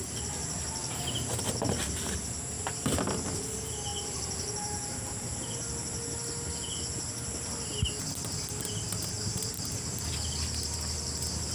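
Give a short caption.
Steady, high-pitched chorus of insects. Scattered sharp knocks and clicks and short, faint chirps come through now and then.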